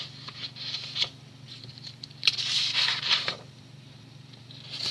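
Sheets of paper being handled and shuffled: a few short crisp rustles, the longest about halfway through, over a steady low hum.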